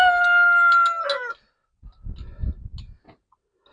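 Rooster crowing once, the drawn-out final note held for about a second and a half and then dropping away. A low muffled rumble follows near the middle.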